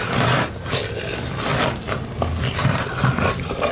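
Close-miked mukbang eating sounds: a man chewing food, with soft irregular mouth clicks.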